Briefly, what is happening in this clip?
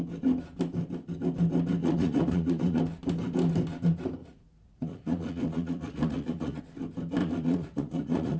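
Rapid back-and-forth rasping strokes of a small multitool blade cutting into a pine stick.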